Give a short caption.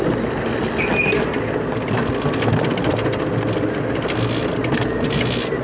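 Alpine coaster sled rolling along its tubular steel track: a steady rumble of the wheels on the rails with several sharp clacks.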